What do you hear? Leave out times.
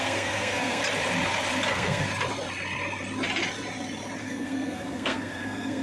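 JCB 3DX backhoe loader's diesel engine running steadily as the backhoe works, with three short metallic clanks from the bucket and arm.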